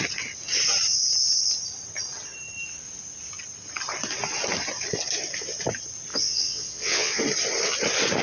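Steady high-pitched chorus of insects, with leaves rustling and brushing as someone pushes on foot through dense undergrowth; the rustling grows busier near the end.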